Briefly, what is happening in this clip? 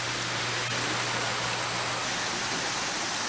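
Liquid ladled onto a hot steel flat-top griddle of browned meat rolls, sizzling into steam with a loud, steady hiss.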